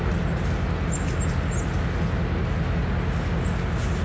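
Steady low hum of an idling engine, with a few short, high bird chirps about a second in and again near the end.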